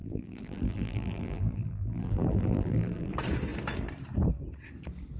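Wind buffeting a phone's microphone, with heavy rumbling handling noise and several sharp clattering knocks as the phone is jostled and tumbles.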